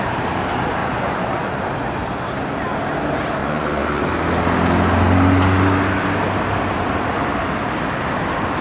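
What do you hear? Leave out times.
Steady road traffic, cars passing.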